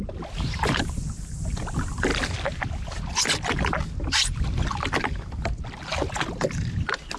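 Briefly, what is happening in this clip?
Water slapping and lapping against the hull of a drifting Sea-Doo FishPro Trophy jet ski, over a low wind rumble on the microphone, with scattered small clicks and knocks throughout.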